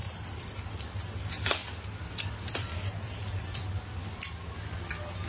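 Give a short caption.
Close-up mouth sounds of eating meat: wet chewing, lip smacks and sticky clicks at irregular moments, over a steady low hum.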